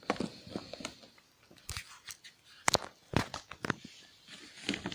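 Clothes and a fabric bag being rummaged through by hand: irregular rustling and crinkling with a few sharp clicks and knocks.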